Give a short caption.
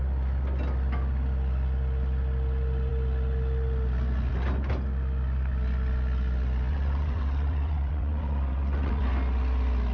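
Hitachi tracked excavator's diesel engine running steadily under load while it digs and moves topsoil.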